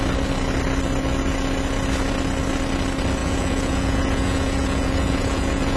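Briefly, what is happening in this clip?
Steady room tone from the courtroom's microphone system: an even hum with one constant low tone over a hiss, unchanging throughout.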